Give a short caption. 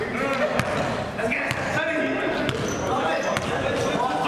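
Basketball game sound in a gym: the ball bouncing on the hardwood floor, sneakers squeaking and players calling out, echoing in the large hall.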